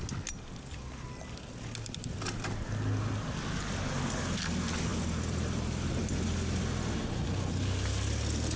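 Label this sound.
vehicle engine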